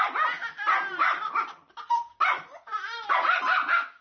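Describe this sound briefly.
A small dog barking over and over in quick succession.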